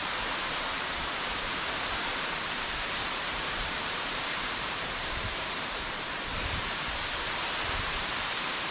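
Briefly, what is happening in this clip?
Steady, loud rush of a tall underground waterfall plunging about 280 feet down a cave shaft and splashing at the bottom. A few brief low thumps sound over it.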